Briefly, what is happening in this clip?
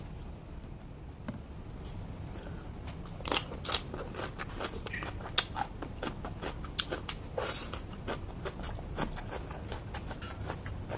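Close-up crunching and chewing of crisp raw vegetables such as cucumber and bitter melon: many sharp crunches with bites in between.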